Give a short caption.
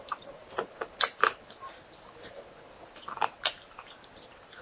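Biting and chewing into crispy fried chicken wings and leg pieces: many short, irregular crunches.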